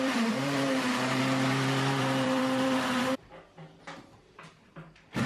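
Cordless drill boring into the wall, its motor spinning up and then running at a steady pitch under load. It stops about three and a half seconds in, a few faint knocks follow, and it spins up again near the end.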